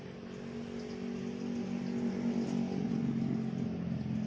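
A motor vehicle engine running close by, growing louder to a peak about three seconds in and then easing off.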